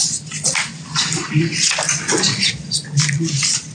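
Paper rustling and handling noises: a string of short, irregular crackles and clicks, with faint low murmuring underneath.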